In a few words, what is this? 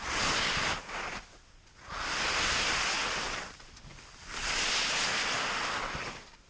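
snow scraping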